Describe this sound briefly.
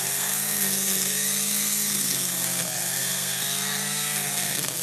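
Brush cutter's small engine running, its pitch rising and falling as the line cuts through tall grass.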